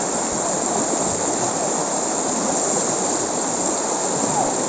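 Shallow, rocky river rushing steadily over stones in white-water riffles.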